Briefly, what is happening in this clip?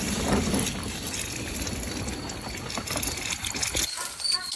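Crickets chirping in a steady, fast pulsed trill.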